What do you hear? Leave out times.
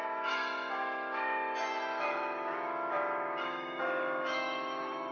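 Bells ringing a run of struck notes in sequence.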